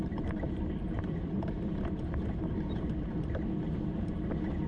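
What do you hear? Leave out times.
Steady rumble of a bicycle riding along, with frequent small rattles and knocks throughout.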